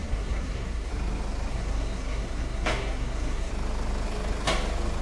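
Toyota Fortuner SUV idling with a steady low engine hum while it is moved forward and back. Two sharp clunks from the front suspension come about two and a half and four and a half seconds in: a knock that sounds as if something is breaking, still there after a full suspension overhaul.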